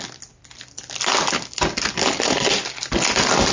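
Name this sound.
cellophane wrap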